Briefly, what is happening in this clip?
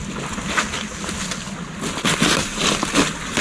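Footsteps on dry leaf litter and twigs.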